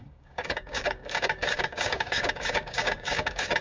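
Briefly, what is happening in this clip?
Ratchet wrench clicking rapidly as a socket spins a nut onto a motorcycle crash-bar bolt, after a few separate metal clicks.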